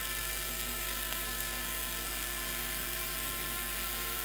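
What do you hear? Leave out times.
Steady electrical mains hum with a constant hiss underneath, unchanging throughout: the background noise of the recording chain with nothing else sounding.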